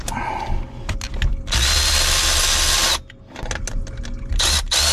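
Cordless power tool spinning a socket on a 10 mm bolt: it runs twice with a steady high whine, each run about a second and a half, with a short blip just before the second. Light clicks and taps of the socket and tool come between the runs.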